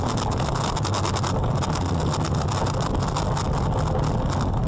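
Loud, steady vehicle rumble heard through a dashcam's microphone, with a continuous crackle over it.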